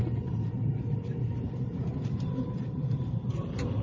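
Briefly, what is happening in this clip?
Dubai Metro train running between stations, heard from inside the carriage: a steady low rumble.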